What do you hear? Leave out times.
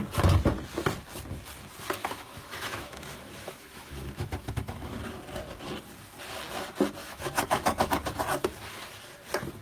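Hand scrubbing of a greasy plastic appliance with a sponge: irregular rubbing strokes, with a few sharp knocks.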